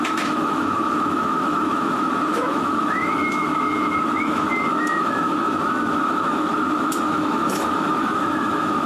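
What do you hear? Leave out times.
Four propane burners of a homemade gas forge burning steadily.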